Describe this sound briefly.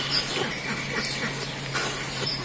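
Chickens clucking in short repeated calls around a feed basin.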